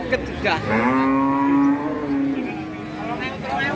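A cow mooing once, a single long call of about two seconds that starts about a second in.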